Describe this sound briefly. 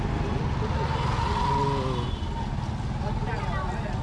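Steady low rumble of a bus engine and road noise heard from on board.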